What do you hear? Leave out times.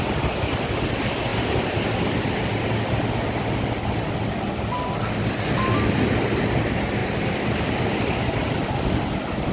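Wind buffeting the microphone over small waves washing onto a sandy beach.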